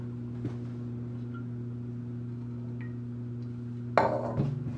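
A steady low hum, then about four seconds in a short clatter as a small glass bowl knocks against a metal cooking pot while cooking oil is tipped in, followed by a few light clinks.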